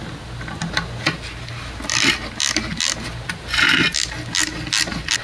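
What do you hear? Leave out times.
A ratcheting hand tool clicking as a worm-drive hose clamp on a Subaru WRX intercooler pipe is loosened.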